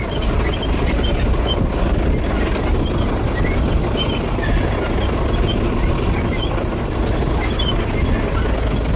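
Mahindra Yuvo 475 DI tractor's four-cylinder diesel running under load while pulling a tine cultivator through dry stubble, a loud steady rumble with scattered light ticks of the implement and soil.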